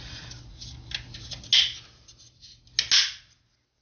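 The black plastic case of an active grille shutter actuator being snapped back together by hand: light handling rustle, then sharp plastic clicks as the clips latch, one about one and a half seconds in and a louder double click about three seconds in.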